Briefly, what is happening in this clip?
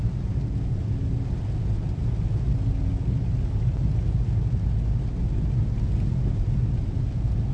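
Cabin sound of a moving 2011 Maruti Suzuki WagonR with its 998cc three-cylinder petrol engine: a steady low engine drone under the hiss of tyres on a wet road and rain on the car.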